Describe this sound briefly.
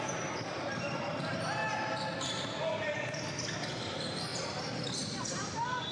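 Live sound of an indoor basketball game: a ball bouncing on the hardwood court among the chatter and calls of players and spectators, echoing in a large gym.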